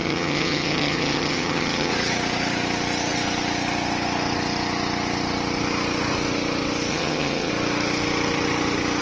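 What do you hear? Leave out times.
Pressure washer running steadily: a motor-driven pump hum under the hiss of the water jet spraying the car and the concrete.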